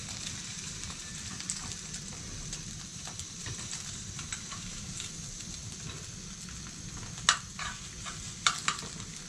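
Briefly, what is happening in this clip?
Food frying in a wide pan on a small gas-bottle burner: a steady sizzling hiss.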